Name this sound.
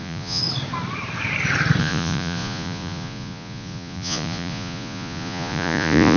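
vehicle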